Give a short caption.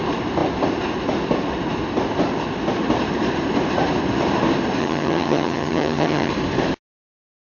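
A long, heavily loaded freight train of tank wagons rolling past: a steady rumble of wheels with clickety-clack over the rail joints. It is hauled by two Škoda class 181 electric locomotives.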